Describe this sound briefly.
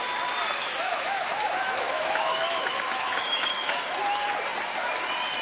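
Concert hall audience applauding and cheering, steady clapping with many voices calling out and cheering over it.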